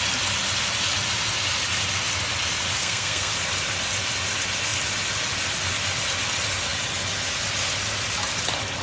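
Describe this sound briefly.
Wild boar meat sizzling steadily as it is stir-fried in a nonstick wok and turned with cooking chopsticks, over a steady low hum.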